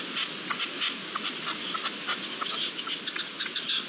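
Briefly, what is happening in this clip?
Small birds chirping.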